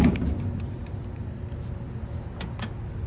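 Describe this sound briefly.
Gas pump nozzle handled and fitted into a vehicle's filler neck.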